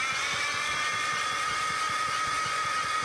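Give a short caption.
The grader's Detroit Diesel being cranked by its electric starter, right after its fuel lines were swapped.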